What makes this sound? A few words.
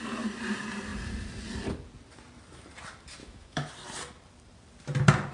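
taping knife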